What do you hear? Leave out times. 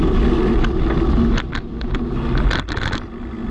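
Wind buffeting the microphone of a handlebar-mounted camera over the rumble and clatter of a knobby fat-tyre bicycle being ridden over concrete and sand.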